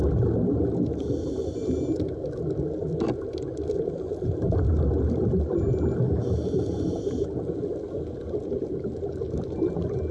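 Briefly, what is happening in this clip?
Scuba diver breathing through a regulator, heard through an underwater camera housing.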